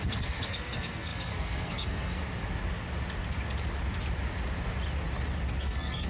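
Small birds calling: a row of short high chirps, then a few quick sweeping calls near the end, over a steady low background rumble with a few faint clicks.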